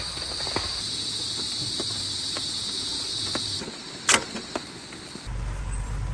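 Insects trilling steadily, with scattered light clicks. The trill cuts off about three and a half to four and a half seconds in, and a low steady hum takes over for the rest.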